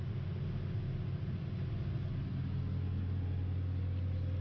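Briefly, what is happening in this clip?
Tractor engine running steadily, heard from inside the cab as a deep drone.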